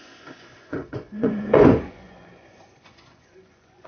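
Kitchen handling noise: a few light knocks, then one louder bang just under two seconds in.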